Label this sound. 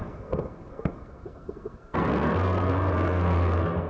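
aircraft cannon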